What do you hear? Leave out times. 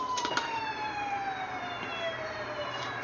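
Siren: a quick warbling yelp.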